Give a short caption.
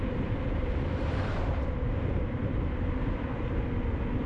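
Steady rush of wind and rolling noise from a mountain bike moving fast.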